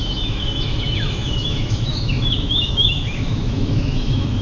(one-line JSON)
{"title": "Globocek, Ribniško selo, Maribor - pond ambience", "date": "2021-06-23 08:13:00", "description": "08:13 Globocek, Ribniško selo, Maribor\n(remote microphone: AOM5024HDR/ IQAudio/ RasPi Zero/ 3G modem", "latitude": "46.58", "longitude": "15.65", "altitude": "331", "timezone": "Europe/Ljubljana"}